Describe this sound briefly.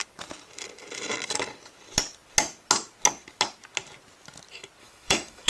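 Hammer tapping a galvanized nail down as a pin through the steel head and wooden handle of a pickaroon, metal on metal.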